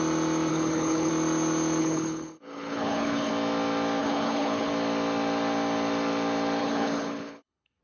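1978 Ferrari 308 GTS's carburetted 2.9-litre V8 running at a steady speed, in two joined stretches with a brief break about two and a half seconds in, then cutting off suddenly near the end.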